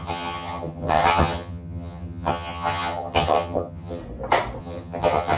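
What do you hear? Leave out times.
A metal spoon stirring chopped vegetables in a roasting pan: irregular clinks and scrapes against the pan.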